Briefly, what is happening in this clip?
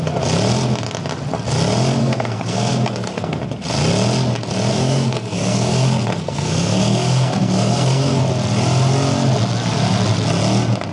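Demolition-derby pickup truck engines revving hard over and over.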